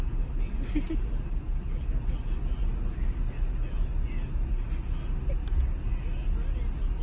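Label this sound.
car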